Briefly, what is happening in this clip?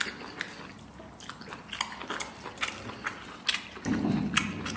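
Close-miked eating of stir-fried instant noodles and fried egg: wet chewing, lip smacks and mouth clicks.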